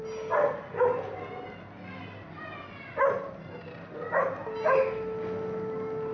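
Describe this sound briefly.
Phone ringback tone from a smartphone speaker while a call rings out.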